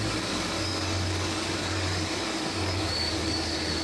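Steady hum and hiss with a faint low drone and no distinct events.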